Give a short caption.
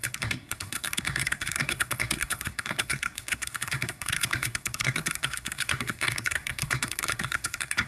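Fast typing on a 60% mechanical keyboard with an aluminium case and plate, fitted with Kailh BOX Jade clicky switches: a rapid, dense stream of sharp clicks, quite loud and high-pitched.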